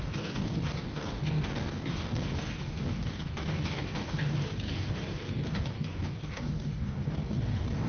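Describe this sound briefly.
Steel roller coaster car on the WildCat climbing its lift hill.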